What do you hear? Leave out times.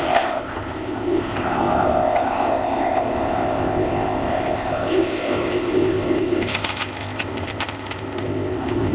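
Tigercat LX830D tracked feller buncher at work: its diesel engine and hydraulics run with a steady two-tone whine, broken now and then by cracks of trees being cut and snapped.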